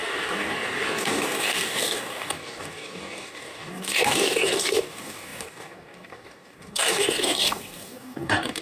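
Water poured into a pressure cooker over rice and vegetables: one steady pour for about three seconds, then several shorter pours.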